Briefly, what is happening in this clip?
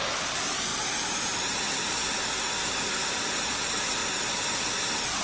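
Powder flame-spray torch hissing steadily as it sprays the buildup coat onto a lathe-turned spindle's worn seal journal, rebuilding the journal.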